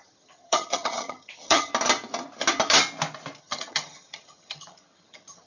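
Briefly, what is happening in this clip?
Aluminium pressure cooker lid set onto the cooker and turned shut, metal on metal with its rubber gasket ring taken out.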